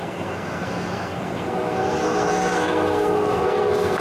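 Distant Norfolk Southern diesel locomotive air horn sounding a held chord of several notes, coming in faintly about halfway through and growing louder as the train approaches, over a low rumble.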